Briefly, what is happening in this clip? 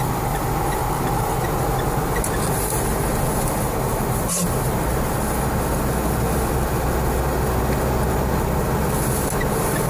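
Steady engine and road noise inside a moving car's cabin.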